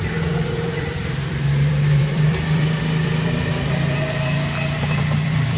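An engine running steadily at idle, a low hum that grows a little louder about one and a half seconds in.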